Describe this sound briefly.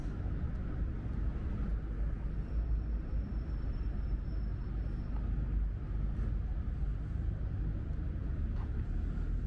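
City street traffic running steadily, a constant low rumble with vehicle engines passing now and then.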